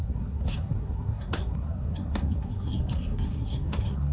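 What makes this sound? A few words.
clicks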